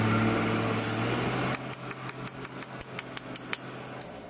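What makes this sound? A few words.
machine and clicks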